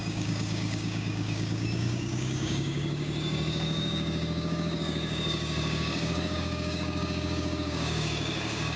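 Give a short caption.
Challenger armoured recovery vehicle's Perkins CV12 V12 diesel engine running loud as the 80-ton tracked vehicle manoeuvres, revs rising and falling several times before settling to a steadier drone. A high whine rises and falls along with the revs.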